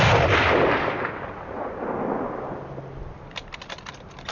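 A single rifle shot, a sharp crack whose echo rolls away and fades over about three seconds. Near the end comes a quick run of sharp clicks.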